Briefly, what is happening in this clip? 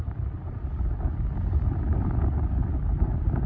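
Steady low rumble, like wind buffeting the phone's microphone while it moves.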